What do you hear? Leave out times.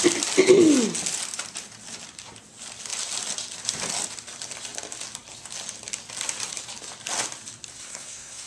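Beagle puppies play-fighting on newspaper.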